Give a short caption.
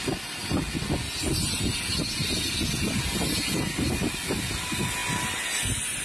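TIG (argon) welding on stainless-steel tube: a steady hiss over an irregular low rumble of workshop noise.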